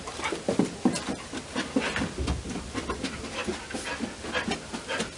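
A dog panting and sniffing in quick, irregular breaths while it searches for a target odor, starting about half a second in and running on.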